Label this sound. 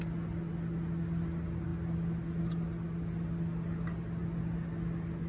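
machine hum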